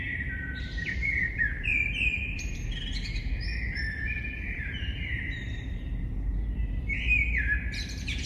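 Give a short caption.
Several wild birds singing at once: a steady chorus of overlapping short, high chirping and trilling notes with no break.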